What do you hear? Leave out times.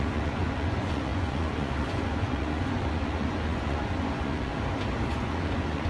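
Ride noise of a cable-drawn Doppelmayr Cable Liner people-mover car cruising along its elevated guideway, heard from inside the car: a steady rumble with a constant low hum that holds even throughout.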